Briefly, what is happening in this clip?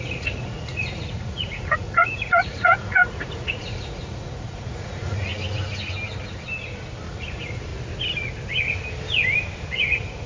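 Wild turkeys calling.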